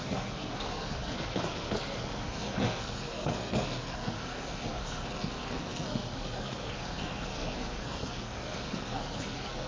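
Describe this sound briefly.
Steady rushing background noise with a few sharp knocks scattered through it.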